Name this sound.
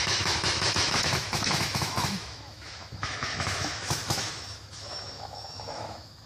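paintball marker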